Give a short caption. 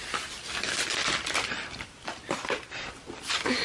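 MacBook Air packaging being handled: the cardboard box, its insert tray and plastic wrap crinkling and rustling, with a string of sharp clicks and dull knocks.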